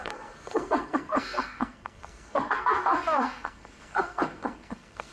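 A toddler vocalising in three short runs of high, quick syllables, like giggling or babbling.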